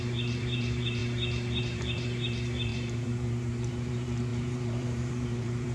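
A bird gives a quick, even series of about nine short chirps on two pitches, roughly three a second, which stop about two and a half seconds in. A steady low hum runs underneath.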